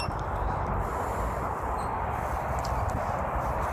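Light footsteps on grass under a steady outdoor rumble and hiss on a handheld phone's microphone, with one short rising bird-like chirp right at the start.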